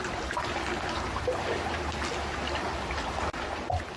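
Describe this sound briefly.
Pond or stream water ambience.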